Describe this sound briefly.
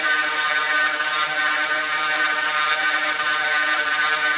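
Angle grinder fitted with an 8mm dry-drilling bit running at full speed while the bit cuts into hard ceramic tile, a steady high whine with a pitched ringing through most of the cut.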